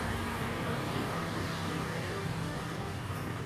Hankou St., Chenggong Township - In front of the convenience store
In front of the convenience store, Traffic Sound
Zoom H2n MS +XY